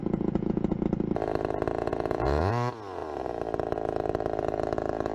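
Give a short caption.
McCulloch Pro Mac 570 two-stroke chainsaw running at high revs.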